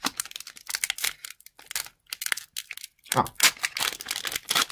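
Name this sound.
card pack wrapper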